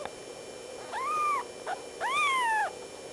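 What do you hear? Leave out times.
Kitten mewing: a run of about half a dozen high, arched meows.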